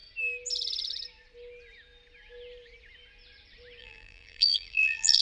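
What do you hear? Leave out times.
Birdsong.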